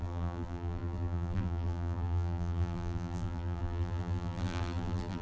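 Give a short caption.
Route bus cabin heard from the front while under way: the diesel engine runs with a steady low drone over road noise, with a few light clicks and rattles.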